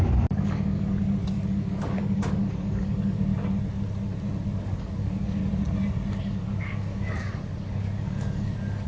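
Pickup truck engine idling steadily with a low, even hum, joined by a few light clicks.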